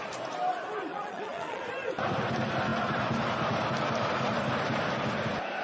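Football stadium crowd noise from a match broadcast: a mass of voices that comes in suddenly about two seconds in, holds steady, and drops away near the end.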